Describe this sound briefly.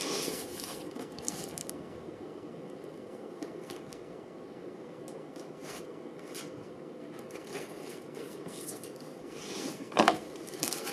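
Small cardboard box being handled and its tape cut open with a small blade: scattered short scratches and scrapes.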